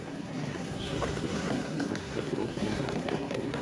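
Wind buffeting the microphone in a steady rush, with a scatter of sharp clicks through it.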